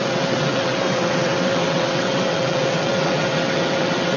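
Steady whirring hum of running machine-shop equipment, with one constant whine over it.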